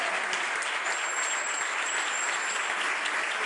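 Congregation applauding, a steady dense clatter of many hands clapping.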